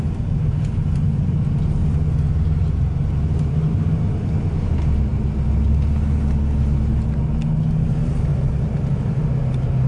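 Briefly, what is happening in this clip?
Classic American car's engine heard from inside the cabin, running steadily at parade pace with a low drone.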